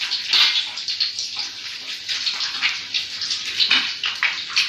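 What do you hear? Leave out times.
Hot cooking oil sizzling and crackling in a wok over a gas flame, with frequent sharp pops and spits of oil.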